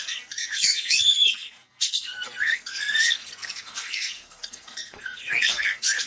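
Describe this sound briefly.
Cockatiels calling: a dense, unbroken run of rapid chirps and squawks that rise and fall in pitch, several calls overlapping.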